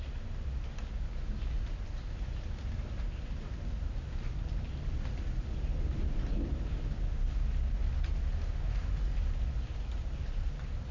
26.05.2009, 14:00 thunderstorm approaching, wind rising, first raindrops falling.
Berlin, Germany, 26 May